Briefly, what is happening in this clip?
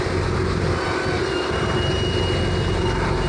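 Steady low rumble with a constant hum from a running engine, with wind gusting on the microphone underneath.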